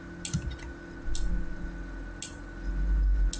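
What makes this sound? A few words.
clicking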